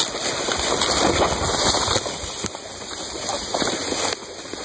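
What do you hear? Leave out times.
Bicycle riding along an overgrown dirt trail: tyres crunching over dry grass and litter while palmetto fronds and tall grass brush and swish against the bike, with a few sharp clicks and rattles. The noise comes and goes in loudness, easing off briefly a few times.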